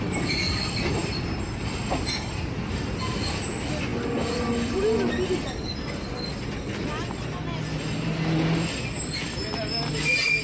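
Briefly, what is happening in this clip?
Passenger train coaches rolling slowly into a station, wheels running on the rails.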